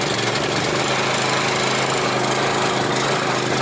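Honda four-stroke small engine on a DeWalt gas pressure washer running at a steady speed, just after being pull-started with the choke on.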